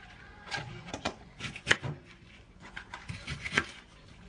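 Bok choy set down on a wooden cutting board, then a kitchen knife trimming the stem ends, knocking on the board in irregular sharp clicks and crunches. A brief rustle comes near the end.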